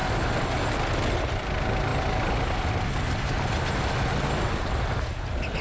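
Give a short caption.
Go-kart engine running hard, its pitch rising and falling as the kart speeds up and slows.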